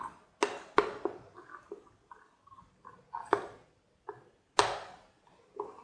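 A spoon stirring thin semolina-yogurt batter in a bowl and knocking against the bowl with sharp, briefly ringing clinks, about five loud ones and several softer ones. The loudest comes about four and a half seconds in.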